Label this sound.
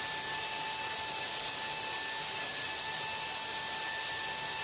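power tool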